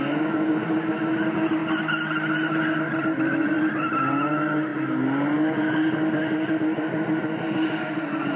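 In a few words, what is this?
drifting car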